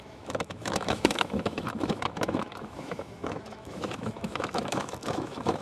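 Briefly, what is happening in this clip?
Plastic food packaging crinkling and rustling as it is handled, with many small irregular crackles.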